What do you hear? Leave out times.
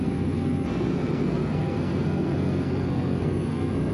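A fishing charter boat running at speed: a steady engine drone with rushing water and wind.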